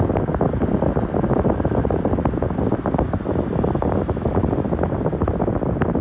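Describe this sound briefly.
Loud, steady rumbling wind noise of moving air buffeting the microphone.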